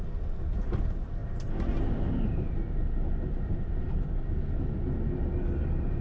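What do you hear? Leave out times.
Bus engine running and road rumble heard from inside the moving bus's cabin, steady throughout.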